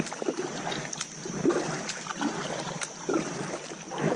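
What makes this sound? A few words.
kayak paddle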